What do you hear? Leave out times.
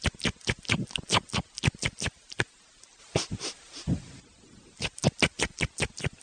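Baby rabbits licking their paws.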